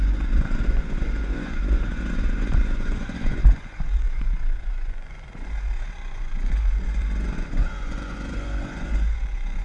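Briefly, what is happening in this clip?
Enduro dirt bike engine heard from on board, revving up and down as it climbs a rocky trail, over a deep rumble and knocks from the ride.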